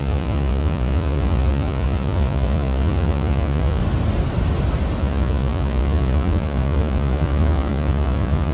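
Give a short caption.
Niagara Falls' Horseshoe Falls pouring over its brink close by: a loud, steady rush of falling water, heaviest in the low end.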